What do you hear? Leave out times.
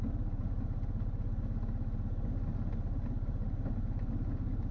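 Quad (ATV) engine running steadily at an even, low pitch while plowing snow.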